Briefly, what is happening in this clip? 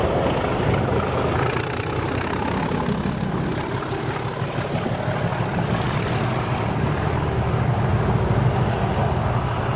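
Class 37 diesel locomotive 37425, its English Electric V12 engine working hard with loud thrash as it runs past light engine.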